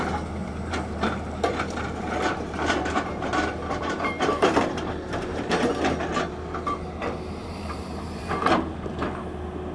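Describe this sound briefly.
Hydraulic rock breaker on a Tata Hitachi excavator hammering rock in a rapid, uneven clatter of blows, over the steady drone of the excavator's diesel engine.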